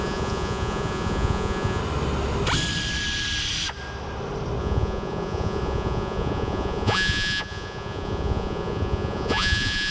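A power ratchet runs in three bursts, short, shorter and about two seconds long, each a steady high whine with a hiss that starts and stops abruptly, spinning out the screws that hold the rear bumper. A steady low hum runs underneath.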